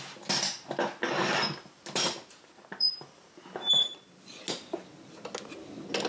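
Wooden clock case being handled and clamped into a bench vise: a string of knocks and scrapes, with a few brief high squeaks about two and a half to three and a half seconds in.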